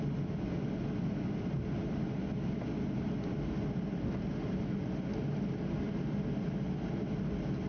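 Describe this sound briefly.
Steady low rumble inside the cabin of a Boeing 737-800 taxiing, its CFM56 jet engines at low taxi thrust.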